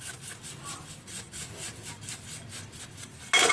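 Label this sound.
paintbrush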